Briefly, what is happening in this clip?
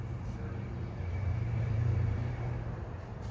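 Steady low mechanical hum.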